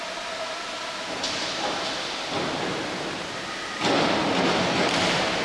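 Steady hall noise of an indoor diving pool. About four seconds in comes a sudden rush of splashing as two synchronized divers enter the water together from the 3 m springboards, easing off near the end.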